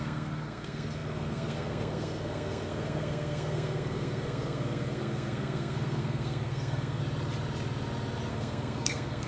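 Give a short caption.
A steady low mechanical hum.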